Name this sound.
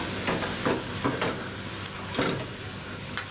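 frying food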